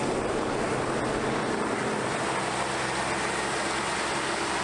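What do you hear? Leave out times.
Water truck's PTO-driven pump spraying water from its front spray heads: a steady rushing hiss of water on gravel over the running Cummins ISC diesel engine.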